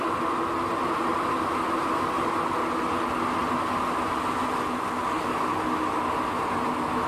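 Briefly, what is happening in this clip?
Inside a Montreal Metro Azur rubber-tyred metro train running at steady speed: a constant rumble with a steady hum of several pitches held throughout.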